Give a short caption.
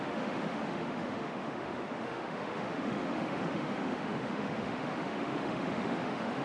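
Ocean surf.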